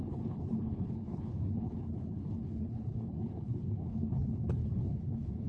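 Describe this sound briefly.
Steady low rumble of a car's engine and tyres heard from inside the cabin while driving at city speed.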